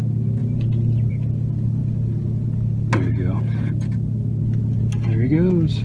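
A boat motor runs with a steady low hum. Brief wordless voice sounds come about three seconds in and again near the end.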